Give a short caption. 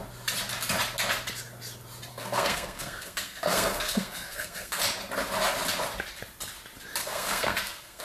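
An English bulldog and a Boston terrier playing at a plastic laundry basket.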